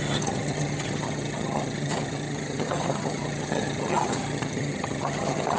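A motor running steadily, with a few short knocks over it.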